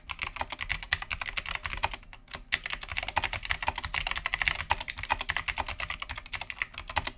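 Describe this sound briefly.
Fast continuous typing on a Truly Ergonomic Cleave keyboard with Outemu PG816 optoelectric snap-action switches.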